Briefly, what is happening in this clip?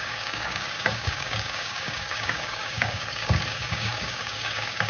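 Chicken drumsticks frying in oil with ginger and onion in a non-stick wok: a steady sizzle as they brown, stirred with a spatula, with a few sharp clicks of the spatula against the pan.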